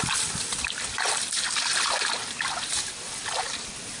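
Bare feet stepping through wet, waterlogged grass: a run of irregular swishes of grass stalks with small squelches and splashes of water underfoot, the sharpest step about a second in.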